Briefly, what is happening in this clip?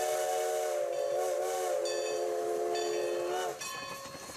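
Everett Railroad No. 11, an Alco 2-6-0 steam locomotive, sounding its chime steam whistle in repeated long and short blasts in the long-long-short-long pattern of a grade-crossing signal. Between the blasts the engine's exhaust chuffs, with rail clatter and steam hiss, growing as it approaches.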